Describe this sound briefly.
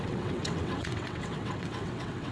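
Close eating sounds from a person eating rice and curry by hand: chewing and mouth smacks.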